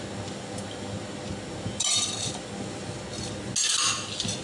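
Steel spoon and steel bowl clinking together: two short metallic clatters, about two seconds in and again near four seconds.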